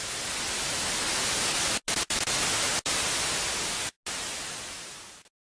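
Television static hiss, swelling up and then broken by several sudden short dropouts, before fading down and cutting off abruptly near the end.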